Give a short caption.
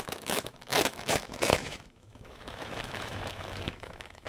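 Clear plastic bag crinkling as it is handled.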